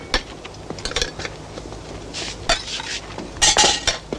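Cups and a spoon clinking: scattered sharp clinks, with a louder clatter of several clinks about three and a half seconds in.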